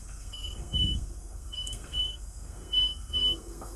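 Bus dashboard warning beeper sounding with the ignition on and the engine not running: a high double beep repeating about every 1.2 seconds. A soft low bump comes about a second in.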